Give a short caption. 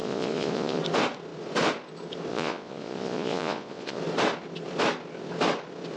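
Gunshots from neighbouring lanes of an indoor shooting range: about ten sharp reports at an uneven pace, each with a short echo.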